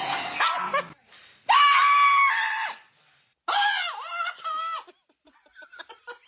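Small dogs crying out with loud high-pitched cries: two drawn-out ones about a second each, then a rapid run of short, quieter yips near the end.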